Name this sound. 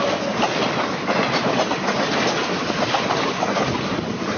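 train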